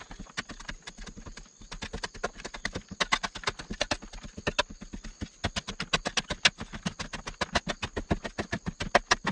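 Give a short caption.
A hammer striking a chisel into a hard-packed earth wall in a quick, steady series of knocks.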